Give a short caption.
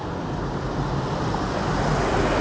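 Road traffic: a motor vehicle passing close by.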